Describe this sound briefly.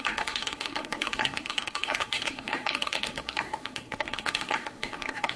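Custom mechanical keyboard with lubed and filmed Alpaca linear switches, an aluminum plate and PBT keycaps, typed on fast and continuously.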